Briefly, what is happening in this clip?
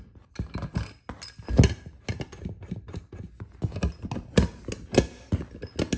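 A carbon-steel folding trench shovel being folded up by hand: irregular clicks, clacks and knocks as the handle sections and blade pivot and knock against each other and the tabletop.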